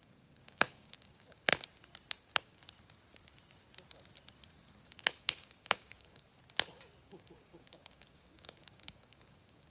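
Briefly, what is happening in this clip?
Firewood burning in a campfire, crackling with sharp, irregular pops and snaps over a faint hiss.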